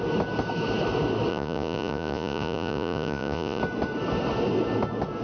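Odakyu 1000-series electric train passing close by: a loud, steady rail rumble with the clack of wheels over rail joints.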